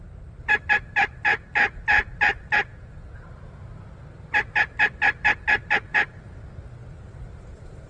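Two runs of hen yelps on a turkey call, eight sharp, evenly spaced notes in each, the second run quicker than the first: calling to a tom.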